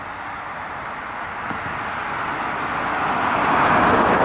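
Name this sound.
car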